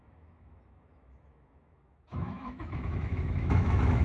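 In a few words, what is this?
wood chipper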